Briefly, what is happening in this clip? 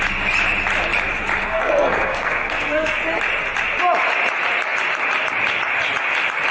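Spectators applauding steadily after a table tennis point, with a few short shouts among the clapping.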